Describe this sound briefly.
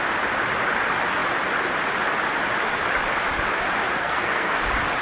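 Steady rush of a shallow mountain stream running over stones.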